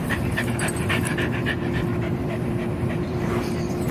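Corgi panting after running, quick short breaths about four a second, strongest in the first couple of seconds. A steady low hum runs underneath.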